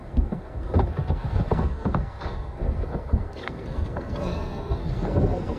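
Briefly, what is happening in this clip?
Paddle strokes from an Emotion Guster sit-on-top kayak: the double-bladed paddle dips and splashes in seawater at an uneven rhythm. Wind rumbles on the microphone underneath.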